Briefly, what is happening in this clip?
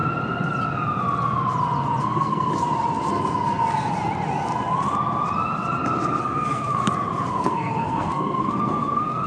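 Emergency-vehicle siren in a slow wail.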